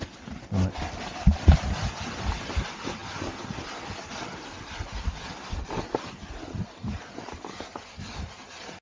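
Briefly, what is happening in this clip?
Close rubbing and scraping of hands, tissue and a spanner working at the car's underside over a mat on gravel.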